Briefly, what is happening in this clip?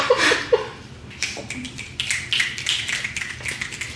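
Stifled giggling and low voices during a silent game.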